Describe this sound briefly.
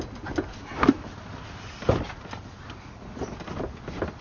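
Irregular knocks, clicks and rattles of a truck's loosened plastic dashboard and heater box being shifted and worked by hand.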